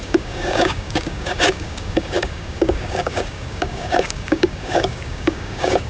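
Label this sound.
wood carving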